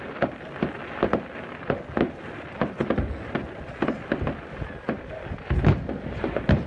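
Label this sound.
fireworks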